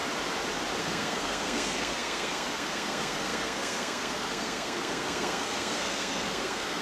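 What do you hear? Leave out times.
A steady, even rushing noise like hiss.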